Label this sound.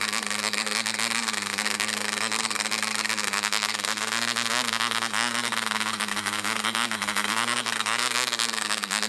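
model engine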